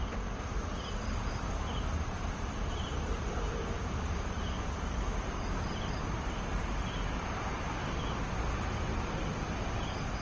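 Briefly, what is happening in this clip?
Night insects, crickets, chirping.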